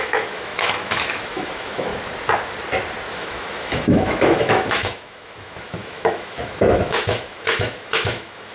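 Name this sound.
plywood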